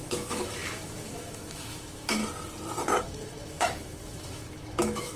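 Metal spatula stirring and scraping cooked bitter gourd rings around a frying pan: about six scraping strokes at uneven intervals, over a faint steady sizzle.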